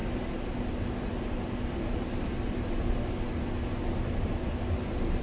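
Cab interior sound of a MAN Lion's City biogas city bus driving on a snow-covered road: steady engine and tyre rumble with a constant low hum, getting a little louder about one and a half seconds in.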